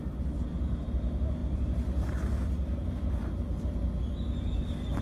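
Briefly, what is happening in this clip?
Steady low background rumble, with a few faint, brief rasps of embroidery thread being drawn through the stitched fabric in a hoop.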